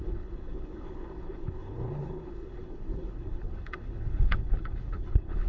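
Shallow lagoon water lapping and sloshing against a camera held at the surface, over a steady low rumble; short splashy clicks join in from about halfway through.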